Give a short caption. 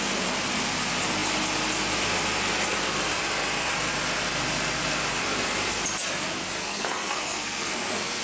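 Automatic assembly and riveting machine running with its vibratory bowl feeders: a steady mechanical din with a faint low hum underneath.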